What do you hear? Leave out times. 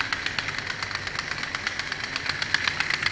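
Toy remote-control stunt car's small electric motor and plastic gears whirring in short bursts as it drives.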